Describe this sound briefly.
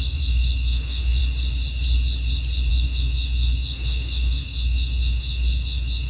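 Crickets chirring in a steady, high-pitched chorus over a low background rumble.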